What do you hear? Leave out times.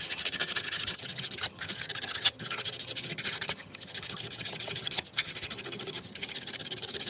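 Hand-sanding the brass cap and band of a model steam locomotive's painted smoke stack with a small abrasive pad: scratchy rubbing strokes with brief pauses between them.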